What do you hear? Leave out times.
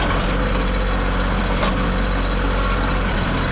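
Compact loader tractor's engine running steadily and loudly close by, heard from the driver's seat while the tractor carries a log.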